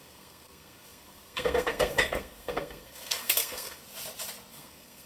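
Rummaging around: a short run of knocks, clatter and rustling that starts about one and a half seconds in and dies down over about two seconds, after quiet room tone.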